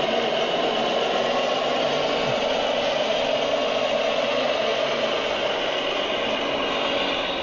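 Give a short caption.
ScaleART MAN 6x6 radio-controlled dump truck driving up a dirt slope, its drivetrain running steadily with a rattle.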